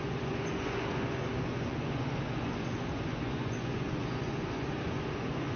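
Soft thermal bonded wadding production line running: a steady mechanical hum and rush from its motors, fans and rollers.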